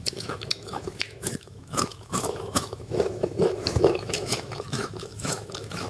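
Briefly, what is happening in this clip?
Close-miked biting and chewing of crisp fresh fruit pieces dressed in chili and fish sauce.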